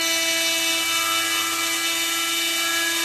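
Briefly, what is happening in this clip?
Cheap rotary tool running at a steady high-pitched whine while its bit cuts into a wooden block as the spindle of a home-built CNC mill.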